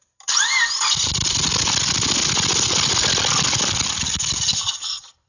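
Chrysler 2.7L DOHC 24-valve V6 started for a visual spark test, two spark plugs out of their holes. A short rising starter whine, then the engine runs loudly for about four seconds and stops suddenly when it is switched off.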